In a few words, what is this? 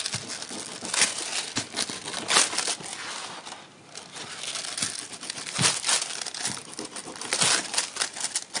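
foil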